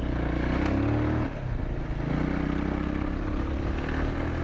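Voge 300 Rally motorcycle engine under way, revs rising, easing off briefly about one and a half seconds in, then climbing again as it pulls out.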